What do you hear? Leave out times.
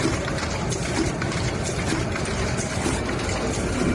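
Automatic rotary tube filling and sealing machine running at speed: a steady, dense mechanical noise with many small, rapid clicks as the platen indexes the tubes through filling and sealing.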